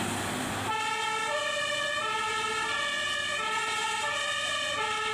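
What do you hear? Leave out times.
MAN fire engine's diesel engine rising in pitch as it accelerates away.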